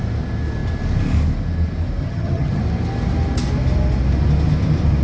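Scania K230UB city bus heard from inside the cabin while under way: its rear-mounted nine-litre five-cylinder diesel runs with a steady low drone. A faint whine rises in pitch around the middle, and there is a single sharp click a little past halfway.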